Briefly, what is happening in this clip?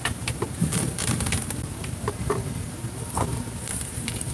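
Plastic action figures being handled and set down on a tabletop: scattered light clicks and taps, over a faint low steady hum.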